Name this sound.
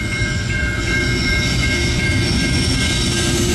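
crossing bell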